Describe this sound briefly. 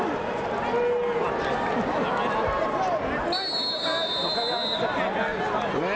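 Boxing arena crowd shouting and cheering, many voices at once, with scattered knocks.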